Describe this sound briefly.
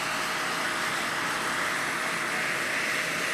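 Jakadofsky Pro 5000 turbine and rotors of a 2.5 m scale model Bell 412 helicopter running as it hovers and settles onto its skids. The turbine's high whine sinks slowly as power comes back.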